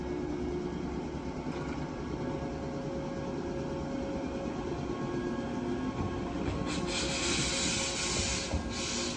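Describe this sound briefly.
A KuMoHa 123 single-car electric train runs slowly past on the station track, with a steady hum.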